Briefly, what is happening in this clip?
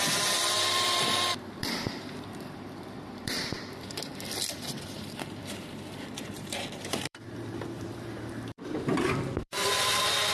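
A cordless drill-driver runs in four short bursts, two early and two late, on screws in a sheet-metal panel. Its motor whine rises and falls in pitch with each burst. Sharp clicks and knocks fall in the quieter stretch between the bursts.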